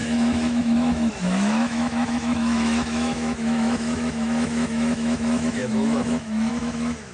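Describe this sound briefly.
Nissan 4x4 engine held at high revs under load.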